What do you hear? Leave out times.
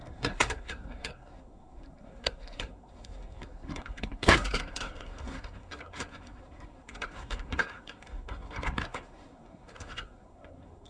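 Small metal ID tags on kittens' new collars jingling and clicking as the kittens move and play, with light scratching and rubbing. The clicks come in scattered irregular clusters.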